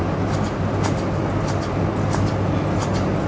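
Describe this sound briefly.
Kitchen scissors snipping cooked seafood into small pieces: many quick, irregular clicks of the blades closing, over a steady low hum.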